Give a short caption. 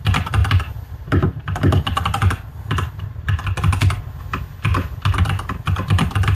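Typing on a computer keyboard: quick runs of keystroke clicks in short bursts, with brief pauses between them.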